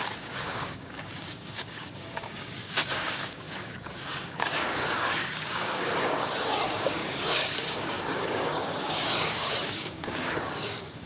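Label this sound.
crumbling block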